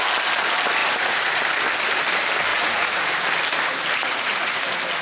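Audience applauding steadily, easing a little near the end.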